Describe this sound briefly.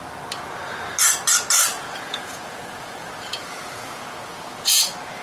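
Aerosol carburetor cleaner squirted through a thin extension straw into the passages of a Keihin VB carburetor body, flushing out leftover dirt.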